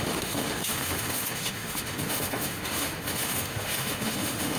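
Plastic packing wrap and foam sheets rustling and crackling as they are pulled out of a cardboard box and handled, with many irregular short crinkles.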